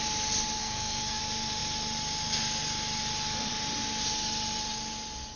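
Paint spray gun on a spray-painting robot hissing steadily as it sprays, with a steady faint tone underneath; the sound fades out near the end.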